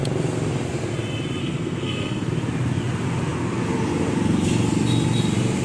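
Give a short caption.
Steady low rumble of motor vehicle noise.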